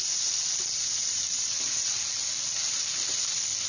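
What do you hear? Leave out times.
Spiced paneer cubes sizzling as they fry in hot oil in a kadai: a steady high hiss that starts suddenly as the cubes go into the oil. A few light knocks come through it.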